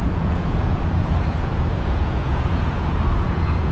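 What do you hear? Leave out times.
Steady low rumble of city traffic and vehicle engines.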